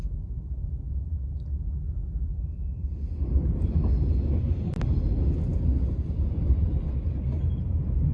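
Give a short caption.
Low, steady rumble of a TGV Euroduplex double-deck high-speed train running, heard from inside the passenger cabin.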